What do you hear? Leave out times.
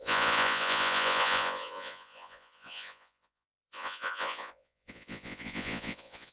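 Small plastic beads poured from a glass jar into a plastic tray: a dense rattling clatter in about seven pours with short pauses between them. The last pour carries a bright, ringing glassy clink.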